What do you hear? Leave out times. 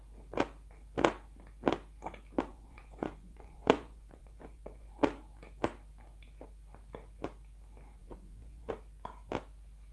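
Close-up crunching and chewing of dry edible clay.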